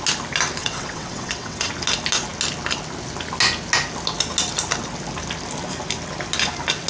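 Metal spoon clinking and scraping against a plastic spice tray and a pot as ground coriander is spooned into the sauce and stirred in: irregular sharp clicks, busiest about four seconds in.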